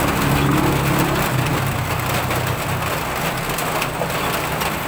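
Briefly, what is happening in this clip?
Steady hiss of rain falling around an open-sided hut.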